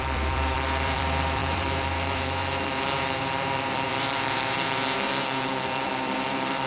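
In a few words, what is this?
quadcopter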